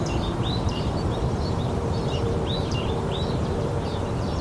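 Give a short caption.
Outdoor ambience of small birds chirping over and over, short high calls all through, over a steady low background rumble.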